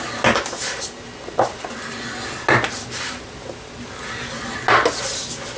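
Bone folder scoring cardstock along the grooves of a plastic scoring board: about six sharp clicks and taps, roughly a second apart, as the tip is set into grooves, with faint scraping strokes between them.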